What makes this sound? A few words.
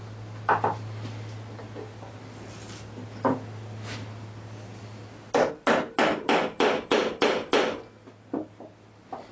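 hammer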